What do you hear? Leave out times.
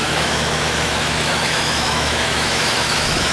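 Brushless electric motors of 1/10-scale RC cars, among them a Schumacher CAT 3000 with a 21.5-turn motor, whining as the cars lap, the pitch rising and falling as they accelerate and brake. Under them runs a steady low hum, with a few short knocks.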